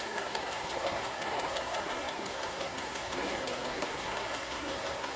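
8mm home-movie projector running: a rapid, even mechanical ticking from the film transport over a steady, slightly wavering motor hum.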